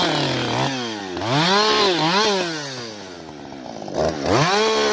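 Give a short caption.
Husqvarna 560XP II single-cylinder two-stroke chainsaw cutting wood. It runs at full throttle.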